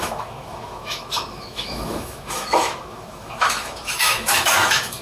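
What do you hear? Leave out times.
Caged pet finches fluttering in wire cages, mixed with clicks, rattles and knocks of cage wire and feed dishes being handled.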